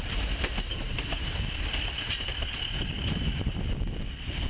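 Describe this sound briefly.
Class 150 Sprinter diesel multiple unit running past and pulling away: low rumble of the train with rapid clicks of wheels over the rails and a steady high-pitched squeal over it.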